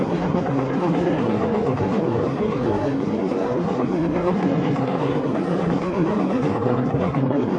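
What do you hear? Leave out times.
Factory processing machinery running, a loud steady mechanical din with a low hum.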